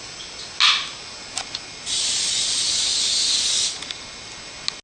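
PAM cooking spray aerosol can spraying into a baking dish: one steady hiss of about two seconds. A sharp click comes a little before it.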